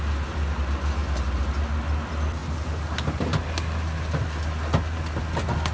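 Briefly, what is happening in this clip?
Heavy diesel earthmoving machine running steadily with a deep rumble.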